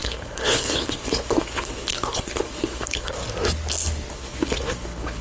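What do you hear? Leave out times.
Close-up eating sounds of a person biting into and chewing bone-in sauced fried chicken, tearing the meat from the bone: a run of short crunches and crackles.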